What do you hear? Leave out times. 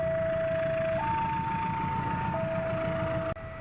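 Horns of KAI GE CC206 diesel-electric locomotives sounding the Semboyan 35 signal, the driver's horn call on departure or approach.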